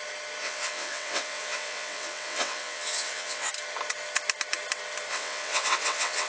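Knife slicing a yellow bell pepper on a wooden cutting board: irregular sharp taps and clicks of the blade and pieces against the board, thicker in the second half, over a steady background hum.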